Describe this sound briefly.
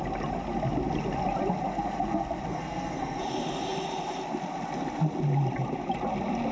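Underwater sound as heard through a camera housing: a scuba diver breathing through a regulator.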